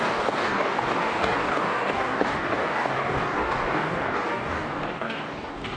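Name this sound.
applause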